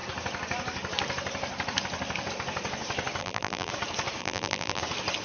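Small boat engine running steadily with a fast, even chugging beat.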